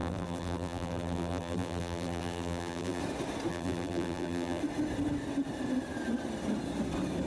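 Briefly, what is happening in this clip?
Electric go-kart's Motenergy ME0708 motor and drive whining under acceleration.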